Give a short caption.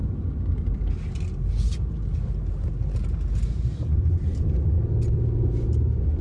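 Steady low rumble of a Chrysler 300 being driven, road and engine noise heard from inside the cabin.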